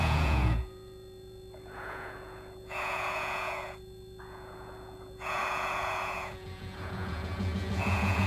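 A commercial diver breathing through a surface-supplied diving helmet, heard over the helmet communications: rushing breaths of about a second each, roughly every two and a half seconds, over a faint steady hum.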